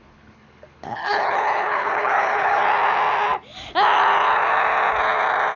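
A person's voice making two long, loud, noisy vocal outbursts. The first starts about a second in and the second follows a short break. Each rises in pitch at its start and then holds steady.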